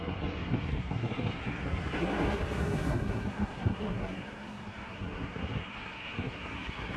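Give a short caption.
Airbus A320 jet engines running continuously as the airliner comes in on short final and rolls out along the runway after landing, heard as a steady rushing noise.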